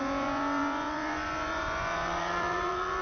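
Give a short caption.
Yamaha FZR250R's high-revving 250 cc inline-four engine pulling uphill under load, with wind rush.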